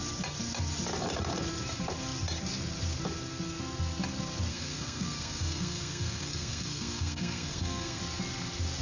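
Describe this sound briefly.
Food sizzling in hot oil in a frying pan.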